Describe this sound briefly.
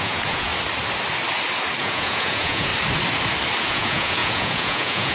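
Thunderstorm downpour of heavy rain and hail, a dense steady hiss full of fine ticks.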